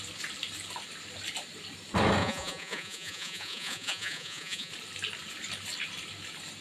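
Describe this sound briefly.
Kitchen tap running into a stainless steel sink full of tomatoes, with splashing as hands rub and turn the tomatoes in the stream. A few louder knocks stand out.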